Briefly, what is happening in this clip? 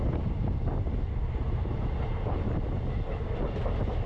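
Indian Railways sleeper coach running at speed, heard from the coach: a steady rumble of wheels on rail, broken by scattered clicks as the wheels cross rail joints.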